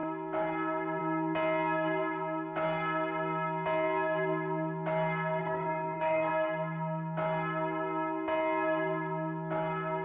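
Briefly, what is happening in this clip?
Church bells ringing.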